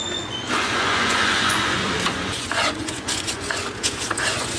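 Steady street traffic noise from passing vehicles, with several short sharp knocks of a serrated knife cutting on a cutting board from about halfway in.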